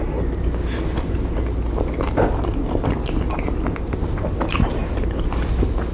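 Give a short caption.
Close-miked chewing and biting of food.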